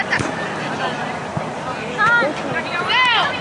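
Distant shouted calls from players and spectators across a soccer field, two short high calls near the middle and toward the end, over a low murmur of voices. A single sharp knock comes less than half a second in.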